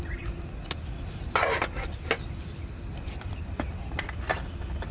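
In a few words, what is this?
ambience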